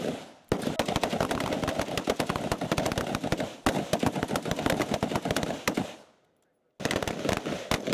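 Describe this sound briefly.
Several M16A4 5.56 mm service rifles firing at once.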